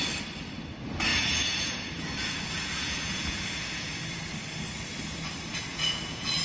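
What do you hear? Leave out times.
Train of multiple-unit coaches rolling slowly past.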